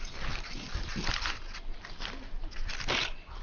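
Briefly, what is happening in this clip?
Baking paper and aluminium foil crinkling and rustling as a roast is unwrapped, with irregular clicks, taps and scrapes from a knife working on a wooden cutting board.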